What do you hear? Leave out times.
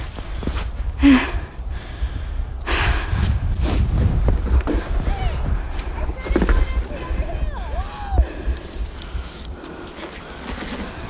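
Plastic sled sliding down a snowy slope, with wind rumbling on the microphone and the hiss of snow under the sled. Short voice calls come through now and then.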